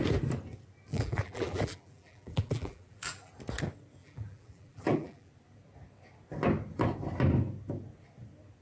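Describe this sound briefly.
Small metal construction-kit parts being screwed together and handled: a screwdriver turning small screws into perforated metal strips.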